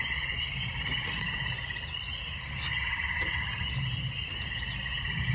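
A steady chorus of calling frogs: a continuous pulsing trill in two close high pitches, with a few faint clicks.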